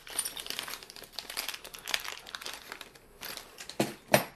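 Plastic packaging crinkling and rustling as it is handled and rummaged through, with two louder knocks about four seconds in.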